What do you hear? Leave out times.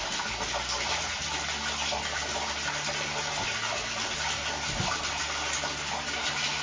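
A stream of water pouring into a shallow inflatable pool, splashing steadily on the water surface.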